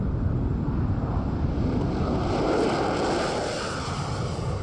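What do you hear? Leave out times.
F-35 fighter jet engine at takeoff power.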